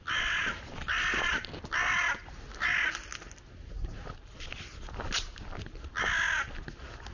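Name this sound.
crow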